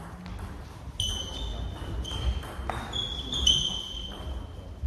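A fast table tennis doubles rally: the plastic ball clicks sharply off bats and table in quick back-and-forth hits, starting about a second in, each hit ringing briefly in the hall.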